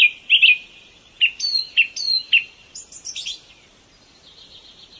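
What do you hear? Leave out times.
Birds calling: a run of five sharp repeated notes.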